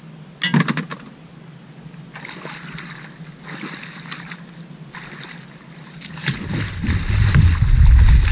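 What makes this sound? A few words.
water splashing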